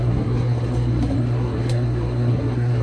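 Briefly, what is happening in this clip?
Motorhome engine running at idle, heard from inside the cab as a steady low hum.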